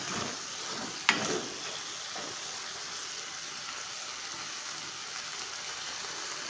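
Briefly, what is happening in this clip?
Chicken frying in sauce in an enamelled pan, with a steady sizzle. A few sharp clicks and scrapes come from a utensil stirring against the pan.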